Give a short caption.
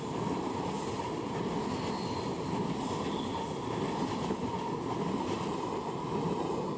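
Electric passenger train of SBB intercity coaches, with a red locomotive, running close past on a viaduct.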